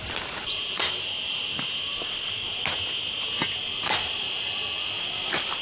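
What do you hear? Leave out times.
Rustling of ferns and dry bamboo leaves, with scattered sharp snaps and cracks, as a person moves through forest undergrowth harvesting red bamboo shoots.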